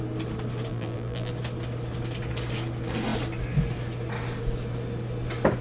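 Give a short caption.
A steady low hum with a few short, sharp clicks and knocks of small handling.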